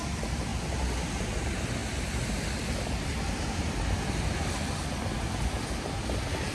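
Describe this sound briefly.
Steady rainy city-street ambience: an even hiss over a low rumble, with no distinct events standing out.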